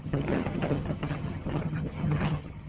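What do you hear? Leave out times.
Plastic play balls clattering and rustling as a corgi steps into a ball pit and roots through them.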